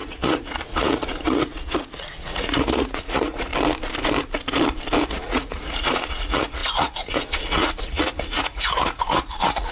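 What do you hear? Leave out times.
Close-miked biting and crunching of hard ice, a dense run of crisp cracks and crunches.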